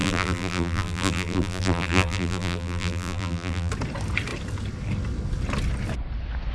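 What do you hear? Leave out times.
Hobie Pro Angler 14 sit-on-top kayak on open water: water slapping its plastic hull under a steady low rumble, with many scattered knocks and clicks.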